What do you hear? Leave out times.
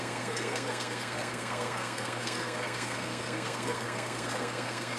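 Steady rush of circulating aquarium water from the tank's filter or pump return, with a constant low hum underneath.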